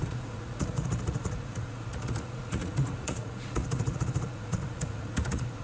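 Computer keyboard typing in short irregular bursts of key clicks with pauses between, as a file name is typed and corrected. A low steady hum runs underneath.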